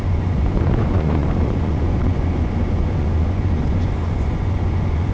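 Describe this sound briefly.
The Piper PA-28-151 Warrior's four-cylinder Lycoming O-320 engine and two-blade propeller running at steady cruise power, heard inside the cabin as an unbroken low drone.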